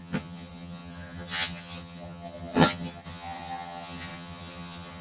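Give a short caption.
A few short bird calls in the yard, with several sharp knocks.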